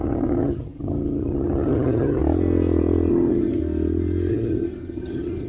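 Honda CRF150L's single-cylinder engine running at low revs with a slightly wavering pitch, briefly dropping about half a second in.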